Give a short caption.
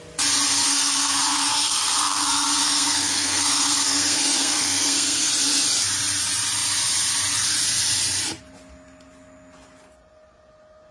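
Wood lathe spinning a blank while a turning gouge cuts into it: a steady motor hum under the scraping hiss of the cut. The sound breaks off and resumes a few times.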